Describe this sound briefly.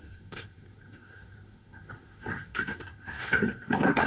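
Oracle cards and paper handled on a table.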